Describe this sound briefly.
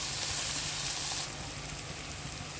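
Chopped onion, tomato and green chilli sizzling in hot oil in a nonstick pan while a spatula stirs them.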